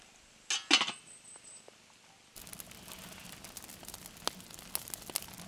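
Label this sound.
pot and woodstove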